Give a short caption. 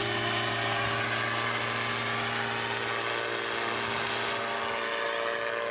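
Powered parachute's engine and propeller running steadily in flight, with a constant pitch, getting gradually a little quieter.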